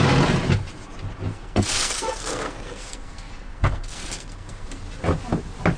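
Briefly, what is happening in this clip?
Handling noises.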